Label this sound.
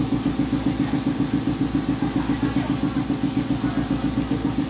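hum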